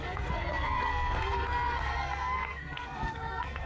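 Several young girls' voices shouting and calling out over one another, high-pitched and overlapping, some calls held for a second or more, with a few sharp knocks among them.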